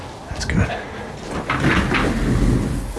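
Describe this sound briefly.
Handling noises around a chiropractic table.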